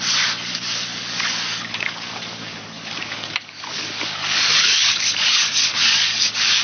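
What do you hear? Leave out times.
Steady wind rumble with clothing and tackle rubbing and rustling close to the microphone.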